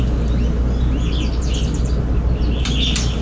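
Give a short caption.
Many short chirps of wild songbirds coming in through the open window.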